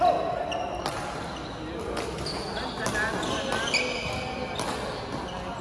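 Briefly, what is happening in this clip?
Badminton doubles play in a large echoing hall: scattered sharp cracks of rackets hitting the shuttlecock, with footsteps and shoe squeaks on the court floor, over a steady murmur of voices from the hall.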